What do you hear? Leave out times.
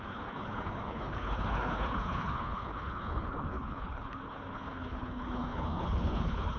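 Road traffic: cars passing close by in the next lane.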